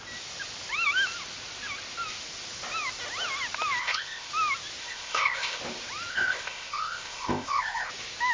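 Newborn Bichon Frisé puppies squeaking and whimpering: short, high cries that rise and fall in pitch, several in a row, stopping near the end. A steady hiss and a few soft low knocks lie under them.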